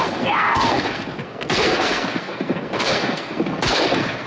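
Gunshots in a film gunfight: several shots, each with a long echoing tail, spaced a second or so apart, with a short high cry just after the first.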